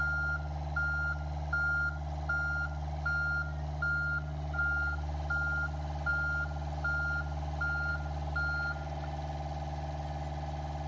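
Backup alarm beeping at a steady pace of about one and a half beeps a second over the steady running engine of the heavy machine lowering a rebar cage on a chain; the beeping stops about nine seconds in while the engine runs on.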